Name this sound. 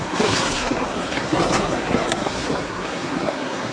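river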